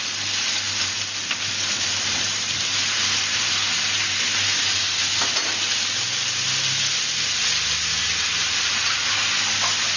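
Diced root vegetables sizzling steadily in hot oil in a stainless-steel tilting kettle while its built-in stirrer paddle turns them. A steady low hum runs underneath.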